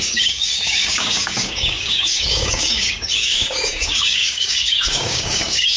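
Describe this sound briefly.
A flock of budgerigars chattering: a continuous dense mass of quick, high chirps and warbles, with a few dull thumps.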